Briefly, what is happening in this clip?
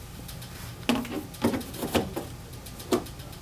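Square magnetic speaker grille handled against the ceiling and bracket: several short knocks and scrapes as it is set in place and turned for alignment, over a faint steady hum.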